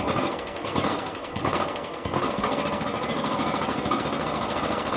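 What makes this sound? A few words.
mower engine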